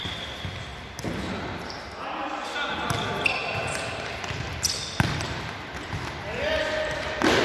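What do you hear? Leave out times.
Futsal ball struck by several sharp kicks, with shoes squeaking on the sports-hall floor and players calling out, all echoing in a large hall.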